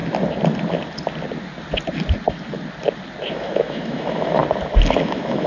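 Underwater sound heard through a submerged camera: scattered small clicks and crackles over a low water rumble, with a dull thump about five seconds in.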